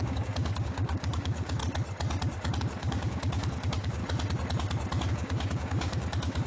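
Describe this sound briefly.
1981 Harley-Davidson FXEF Fat Bob's Shovelhead V-twin starting.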